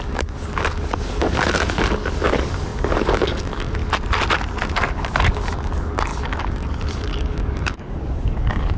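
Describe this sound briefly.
Wind rumbling on the microphone, with many scattered clicks, taps and rattles from fishing tackle being handled, including a plastic lure box.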